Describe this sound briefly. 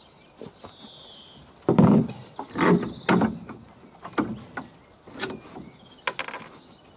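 Hammer driving nails into a wooden stud-wall frame, tacking in temporary nails.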